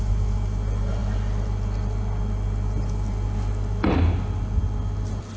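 A single sharp knock with a brief ring about four seconds in, as a stainless steel saucepan is set down on the glass top of an induction hob, over a steady low hum that stops near the end.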